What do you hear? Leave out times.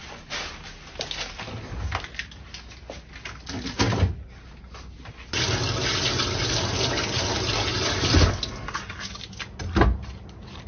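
Kitchen handling sounds: scattered knocks, clicks and plastic shopping-bag rustling as groceries are put away and a drawer is worked.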